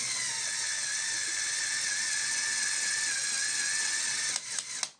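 Lego linear actuators and their gearing running the lift's string pulleys: a steady mechanical whir with a high whine. It stops with a few sharp clicks near the end.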